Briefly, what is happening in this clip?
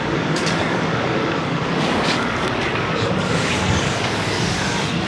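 Steady low rumble of idling diesel engines.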